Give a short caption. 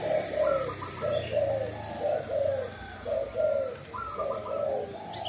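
Caged pet doves cooing over and over.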